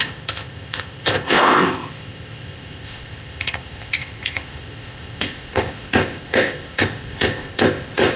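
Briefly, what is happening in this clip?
Hammer blows on an orange-handled steel tool set against a Mazda Miata's differential, metal on metal, to drive the differential loose. Two loud ringing clanks start it off.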